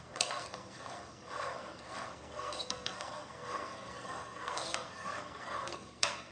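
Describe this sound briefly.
A metal spoon stirring milk in an aluminium saucepan, scraping against the pan in a steady run of strokes.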